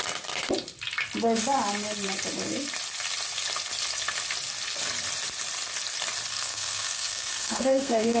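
Curry leaves crackling and spitting in hot oil in an aluminium pan, then, from about a second in, a steady sizzle as chopped onions fry and are stirred with a steel spoon.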